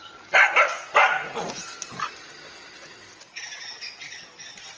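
An animal crying out: two loud short cries about half a second and a second in, then a few fainter ones.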